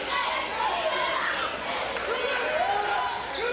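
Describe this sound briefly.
Live basketball game sound in a gymnasium: the ball bouncing, sneakers squeaking on the hardwood floor, and players' and spectators' voices.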